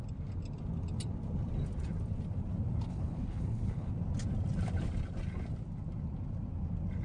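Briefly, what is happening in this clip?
Steady low rumble of a car driving along a road, heard from inside the cabin: tyre and road noise with the engine underneath.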